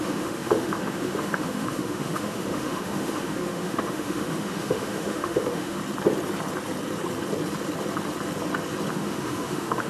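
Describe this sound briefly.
Water simmering in a pan used as a double boiler to melt margarine in a cup.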